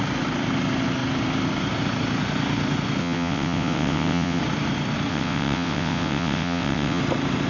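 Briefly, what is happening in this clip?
Norwood Frontier OS-27 manual bandsaw mill's small gasoline engine running steadily at speed while the saw head is pushed along a log, the band blade cutting through the wood.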